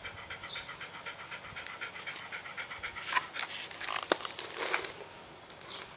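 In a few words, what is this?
dog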